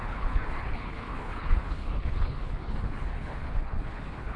Traffic Sound, Walking on the bridge, Sunny mild weather
Please turn up the volume
Binaural recordings, Zoom H4n+ Soundman OKM II
Taipei City, Zhongshan District, 大直橋(明水路), 16 February 2014